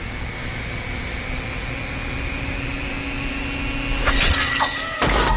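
Tense film soundtrack: a steady low rumble, then a sudden loud crash like breaking glass about four seconds in and a second impact a second later, followed by a high wavering cry near the end.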